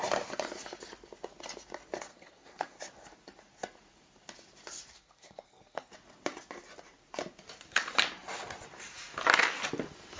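Cardboard box and its card insert rustling and scraping as it is handled, with scattered light clicks of small metal mounting bars and screws being picked up and set down.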